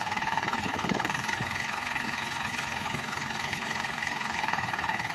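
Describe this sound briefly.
Mini excavator's small engine running steadily under digging work.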